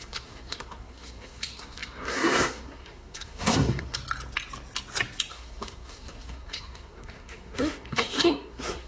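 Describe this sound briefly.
Close-up eating sounds: wet chewing of braised beef bone marrow, broken by several short, sharp slurps as marrow is sucked from the bone pieces.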